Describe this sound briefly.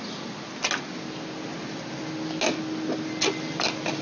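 Border Collie puppy playing with a plastic toy on a wooden deck: scattered sharp clicks and taps of claws and toy on the boards, with bouts of rustling and scraping.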